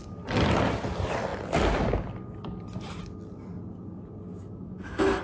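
Dried black soldier fly larvae rustling in their plastic bag and being poured into a plastic cup, with a sharp knock just under one and a half seconds in and another short rattle near the end.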